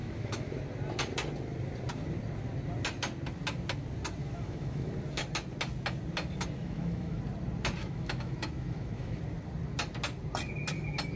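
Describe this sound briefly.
Metal spatula striking a flat griddle in quick, irregular clanks, often two or three at a time, as shredded chicken and cabbage are chopped and turned, over a steady low hum.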